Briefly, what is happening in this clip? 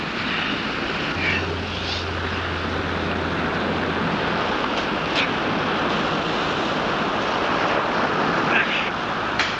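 Steady wash of surf and wind noise, broken by a few sharp knocks.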